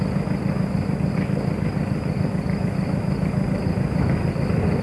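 Steady low background hum with a thin, steady high-pitched whine above it and a few faint soft ticks.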